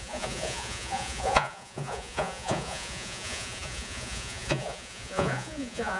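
Broccoli sizzling as it sautés in olive oil in a frying pan, with a utensil stirring it and a few sharp knocks against the pan.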